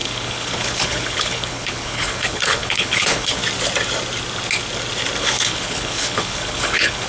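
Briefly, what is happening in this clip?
Irregular small clicks and ticks of hands fitting terminals and wire leads inside a tube tester's chassis, small metal parts knocking as the leads are clamped on. A low steady hum runs underneath.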